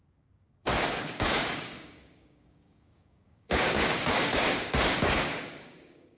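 Revolver gunshots echoing through an indoor range: two shots about half a second apart, then after a pause a quick string of six more shots.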